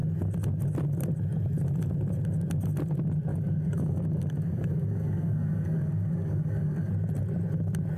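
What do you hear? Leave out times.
Steady low rumble of a motor vehicle driving, with faint scattered clicks and rattles.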